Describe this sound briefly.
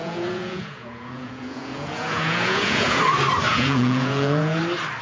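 Nissan Skyline R32 GT-R drifting: the engine revs rise and fall over and over with the throttle while the tyres squeal through long slides.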